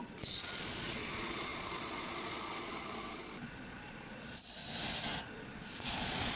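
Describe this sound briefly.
A chef's knife chopping fresh coriander on a wooden cutting board in quick, even strokes.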